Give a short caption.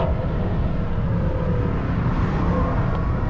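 Dodge Charger's engine and road noise heard from inside the cabin while cruising at highway speed.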